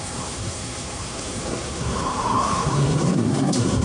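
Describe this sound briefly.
Thunderstorm ambience.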